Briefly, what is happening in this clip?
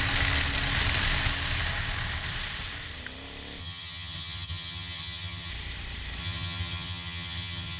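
KTM motorcycle running at speed, engine note under heavy wind rush on the helmet-mounted microphone.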